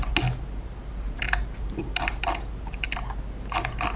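Computer keyboard keys clicking irregularly, about fifteen light clicks, bunched closer together in places, over a faint steady low hum.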